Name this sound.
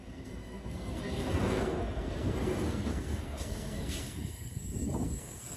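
freight train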